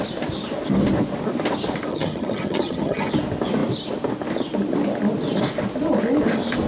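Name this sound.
birds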